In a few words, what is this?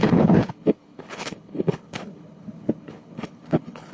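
rustling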